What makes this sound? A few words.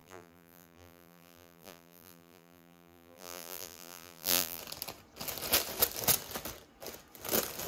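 plastic bag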